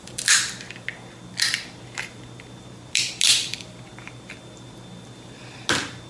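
Kitchen shears cutting into a crab claw's shell, giving several sharp cracks spaced a second or more apart.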